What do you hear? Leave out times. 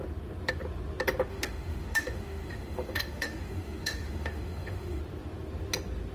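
A metal spoon clinking and scraping against the inside of a glass jar as sourdough starter is stirred and scooped.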